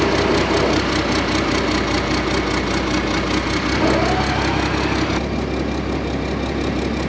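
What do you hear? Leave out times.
Alvis Stalwart's turbo diesel engine running, with the Hiab crane's hydraulics working the boom.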